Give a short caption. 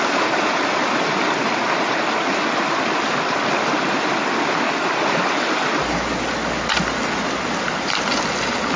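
Flowing stream water rushing steadily.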